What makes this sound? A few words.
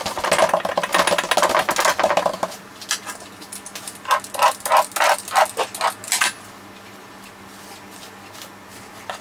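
spoon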